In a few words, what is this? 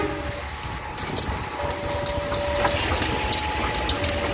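locomotive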